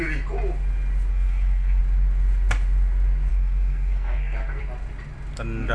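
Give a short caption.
Steady low drone of the boat's engine running, heard from on board.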